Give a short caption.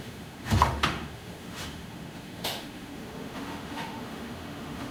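An interior door being opened: the handle's click and the door's knock.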